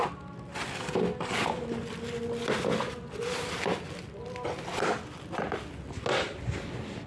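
Plastic bubble-wrap packaging crinkling and rustling as it is handled, with several sharp clicks and knocks.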